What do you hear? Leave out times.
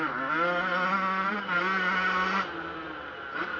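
Yamaha YZ125 two-stroke motocross engine heard on board, revved hard in three long bursts with the throttle shut off in between, its pitch climbing and dropping through the gears.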